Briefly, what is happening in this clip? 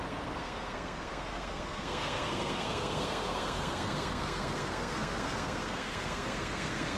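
Small sea waves breaking and washing up a sandy beach, a steady surf rush that swells and ebbs.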